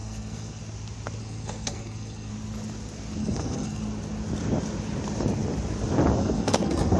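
Longboard wheels rolling on asphalt, the rumble growing louder from about halfway as the board picks up speed, with a few sharp clicks of the board and feet. A steady low hum runs under the first half.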